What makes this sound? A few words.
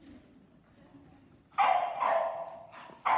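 dog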